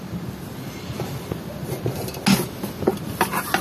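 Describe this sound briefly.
Metal cigarette case being handled and opened.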